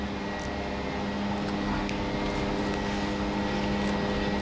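Steady machine hum holding several steady tones, with scattered short crinkles of a paper food wrapper being handled.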